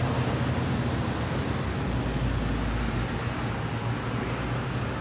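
Steady background traffic noise with a constant low hum.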